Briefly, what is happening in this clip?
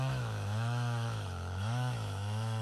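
Gas chainsaw felling a dead birch snag.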